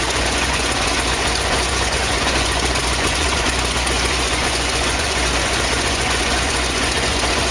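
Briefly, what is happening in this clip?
A DC-3's Wright Cyclone R-1820 nine-cylinder radial engine idling steadily and loudly after start, on its first run following heavy maintenance.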